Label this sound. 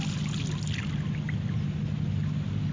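water splash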